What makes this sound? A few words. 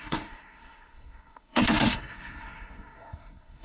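machine gun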